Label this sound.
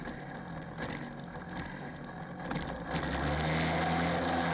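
kart engine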